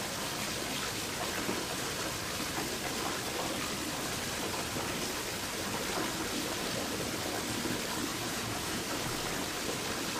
Deep Lock Quarry - Lock 28
Recorded at Deep Lock Quarry, specifically Lock 28, the deepest lock in the Ohio Erie Canal. This part of the canal now rarely fills, but some water does flow in, which you will hear throughout the recording. There is also a historic quarry on the site. Millstones from the historic Shumacher Mill, the predecessor of Quaker Oats, can be found onsite, along with other interesting quarry castoffs and remnants of the quarry itself. Reputed to be haunted, this place is heavily forested and has always struck me as melancholy. It is an important nesting site for songbirds, including the vulnerable cerulean warbler. The Lock is located in Cuyahoga National Park and can be accessed via the Deep Lock Quarry parking lot or via the Ohio Erie Canal Towpath Trail. You can hear the sound of bikers and walkers on the trail.